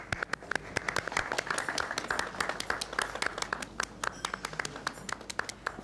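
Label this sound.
applause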